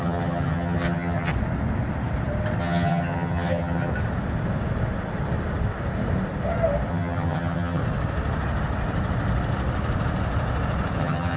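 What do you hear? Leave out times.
Ford F-750 rollback truck driving off at low speed, its engine running with a steady low rumble.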